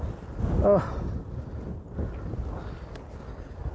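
Wind buffeting the microphone, a steady low rumble, with a short 'uh' from a man about half a second in.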